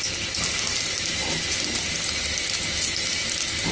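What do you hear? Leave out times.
Egg-and-cornflour-coated chicken pieces frying in hot soybean oil in a karahi: a steady sizzle with many small scattered crackles and pops.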